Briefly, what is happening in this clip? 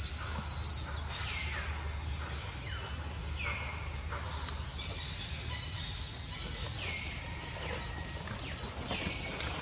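Forest ambience: a steady high insect drone.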